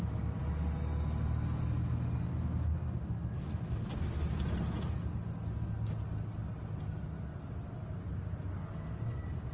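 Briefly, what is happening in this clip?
Scania OmniDekka double-decker bus heard from the upper deck while driving: the diesel engine's steady low drone shifting in pitch, with rattles and clicks from the bodywork.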